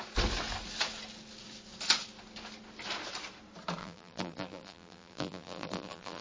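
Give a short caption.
Takeout food being unpacked by hand: paper bags rustling and containers and objects knocked and set down.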